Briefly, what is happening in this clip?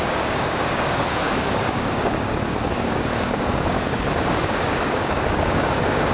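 Motorcycle riding along a road: steady wind rush over the microphone with the engine running underneath.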